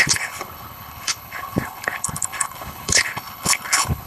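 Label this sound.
robot vacuum brush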